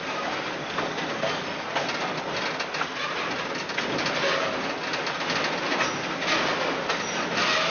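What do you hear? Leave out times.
Railway car rolling along the track, its wheels clicking and rattling over the rail joints over a steady running rumble.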